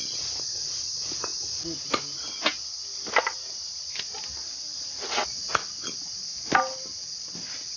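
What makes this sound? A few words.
insects, cleaver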